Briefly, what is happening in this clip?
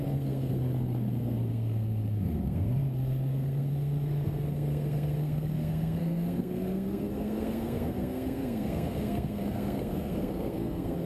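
Kawasaki Z1000SX motorcycle's inline-four engine running under way, its revs rising and falling with the throttle through the bends, under heavy wind and road rush on the bike-mounted camera.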